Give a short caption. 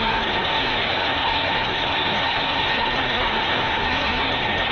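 Eachine Racer 250 quadcopter's brushless motors and propellers in flight, a steady whine holding one pitch over a loud hiss, as heard through the thin, noisy audio of the FPV video link.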